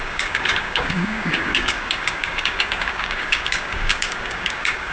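Computer keyboard being typed on slowly, hunt-and-peck style: a faint, irregular scatter of single key clicks.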